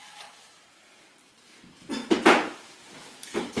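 Handling noise at a kitchen counter: things being picked up and moved, with a loud brief rustle and knock about two seconds in and a smaller one near the end.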